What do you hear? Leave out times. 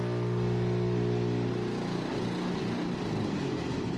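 Automatic concrete block-making machine running through its cycle.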